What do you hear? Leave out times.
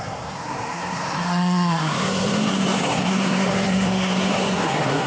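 A vehicle passing by.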